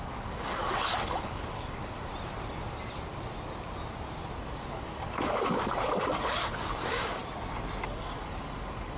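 Water splashing at the lake surface as a hooked carp of about 10 lb is drawn to the landing net on a pole. There is a short splash about half a second in, then a louder, longer bout of splashing from about five and a half to seven and a half seconds in.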